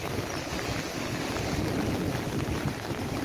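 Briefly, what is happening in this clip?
A hill stream in flash flood, its muddy water rushing over rocks, with heavy rain falling; a steady, unbroken rushing noise.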